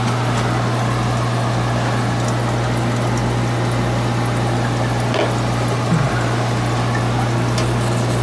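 Aquarium water bubbling and trickling from the tanks' aeration and filtration, over a steady low hum, with a single short click about five seconds in.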